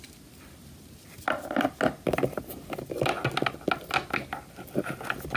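Small plastic toy figurines being handled and set down on a hard wooden surface: irregular light clicks, taps and scrapes that start about one and a half seconds in.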